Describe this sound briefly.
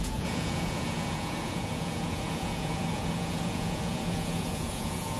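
Tourist bus engine running steadily, with tyre and road noise on the wet highway heard from inside the cabin.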